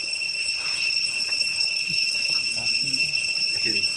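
Steady high-pitched drone of insects, one unbroken whine with overtones, with faint murmured voices underneath.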